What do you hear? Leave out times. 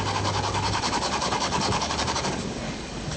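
Fine-liner pen scratching on sketchbook paper, faint: light strokes.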